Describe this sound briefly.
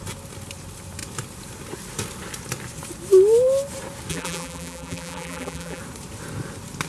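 Steak sizzling on a wire grill over campfire coals, with scattered small crackles and pops from the fire.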